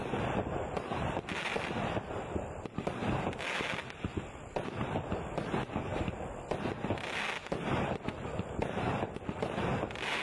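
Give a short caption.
A 19-shot firework cake firing shot after shot: a continuous dense popping and crackling of launches and bursts.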